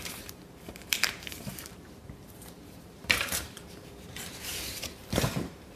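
Small plastic packets crinkling as they are handled, in about five short rustles with quiet gaps between.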